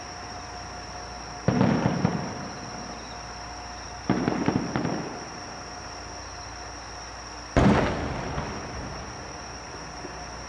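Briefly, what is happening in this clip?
Aerial fireworks shells bursting.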